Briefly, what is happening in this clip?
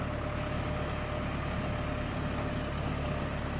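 Side-mount blueberry harvester's engine running steadily as the machine moves off, growing slightly fainter, with a thin steady whine above the engine hum and a few light clicks.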